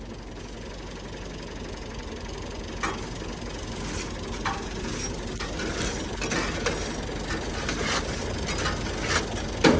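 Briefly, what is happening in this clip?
Sharp metal knocks of a khurpa (hand hoe) striking the underside of a wheat thresher to knock out old stuck chaff, about seven spread-out strikes.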